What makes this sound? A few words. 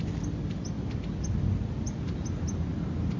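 small animal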